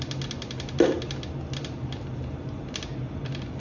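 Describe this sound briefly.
Frozen slush being poured from two blender jars into a glass goblet: faint clicks and three sharp knocks of the jars against the glass.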